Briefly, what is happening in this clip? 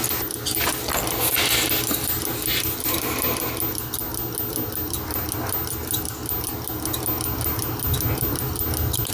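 Steady hum of a clothes dryer running in the background.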